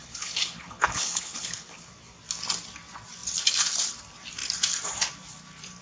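Monkeys scrambling and running over dry leaf litter: a series of short, irregular rustling and scuffling bursts with a sharp click early on.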